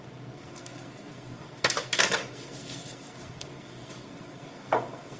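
A short clatter and clink of hard objects about two seconds in, then a single knock about five seconds in, over a low steady room hum.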